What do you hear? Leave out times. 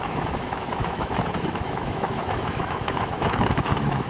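Ride on a Honda motor scooter: the engine running steadily under wind and road noise buffeting the microphone.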